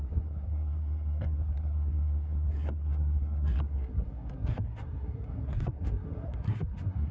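A wide cleaver-style knife chopping an onion on a plastic cutting board: irregular sharp knocks about once a second, over a steady low rumble that eases off about halfway through.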